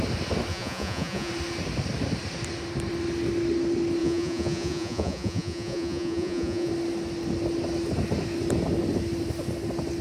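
Twin-engine jet airliner taxiing at idle, its engines giving a steady hum, with gusty wind buffeting the microphone.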